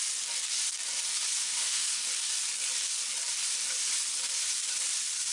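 Beef and vegetable stir fry sizzling steadily in a hot nonstick frying pan on an electric stove, while the pan is shaken to toss the food.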